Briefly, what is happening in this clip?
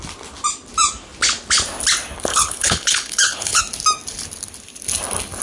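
A duck-shaped squeaky dog toy squeaks again and again as a pitbull-mix dog chews it, in quick runs of short, high squeaks. Thumps from the dog pouncing and moving about fall in between.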